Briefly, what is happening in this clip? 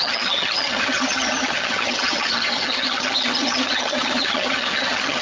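Small birds chirping and singing over a steady outdoor hiss.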